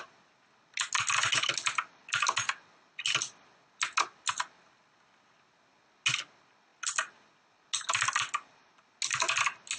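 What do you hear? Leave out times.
Typing on a computer keyboard.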